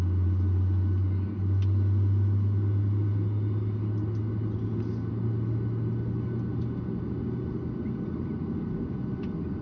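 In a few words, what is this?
jet engine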